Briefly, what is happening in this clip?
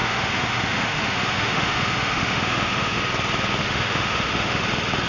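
Cabin noise of a HeliJet Sikorsky S-76 twin-turbine helicopter in cruise: a loud, steady rush of rotor and engine noise with a few constant high turbine tones.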